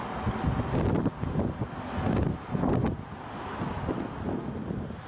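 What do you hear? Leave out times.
Wind buffeting a camcorder microphone outdoors.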